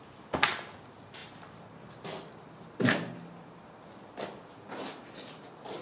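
Footsteps crunching over rubble and debris on a concrete floor, about seven uneven steps. The strongest fall about half a second in and about three seconds in.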